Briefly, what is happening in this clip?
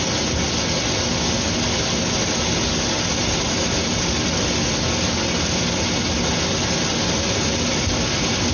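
KitchenAid Superba KAWS850LT1 top-load washing machine filling: a steady rush of water pouring into the tub over a full load of clothes.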